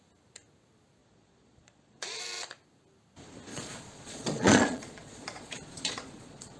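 Gloved hands handling cordless power tools and a steel jig on a workbench: a brief whir about two seconds in, then rustling and handling noise with a sharp knock about four and a half seconds in.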